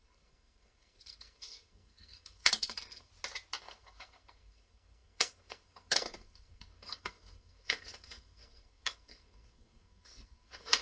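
Scissors snipping through a thin plastic mold tray from a DIY candy cake kit: a run of irregular snips and crackles of stiff plastic.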